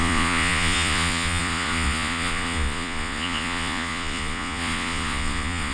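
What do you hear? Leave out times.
Sea-Doo RXT 260iS jet ski with its supercharged Rotax engine, running slowly over choppy water with a splashing wash.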